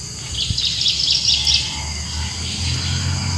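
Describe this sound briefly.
Outdoor insect chorus: insects calling in steady high tones.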